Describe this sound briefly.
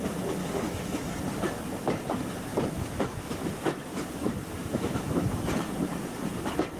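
Steam-hauled passenger train behind GWR 2-6-2 Prairie tank 5542, heard from an open carriage window while running: a continuous rumble and hiss with irregular sharp clicks of the wheels over the rail joints.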